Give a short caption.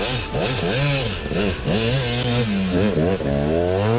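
KTM enduro motorcycle engine under way, its revs repeatedly climbing and falling as the throttle is worked.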